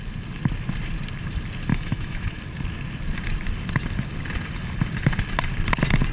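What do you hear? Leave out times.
Riding noise of a Trek Fuel EX full-suspension mountain bike descending a dirt trail: a steady low rumble of wind on the microphone and tyres on dirt.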